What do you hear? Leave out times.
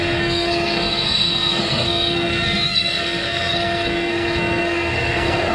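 Avid CNC router's spindle running steadily while its bit cuts circles into a wooden board, routing out the bottle-holder openings pass by pass. A steady whine sits over the cutting noise, with fainter high tones rising and falling as the machine moves.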